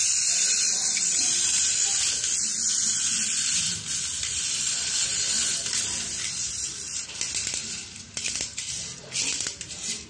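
Tin wind-up drumming robot running: its clockwork whirs and buzzes steadily while the sticks rattle on the little tin drum. In the last few seconds this gives way to separate clicks and taps.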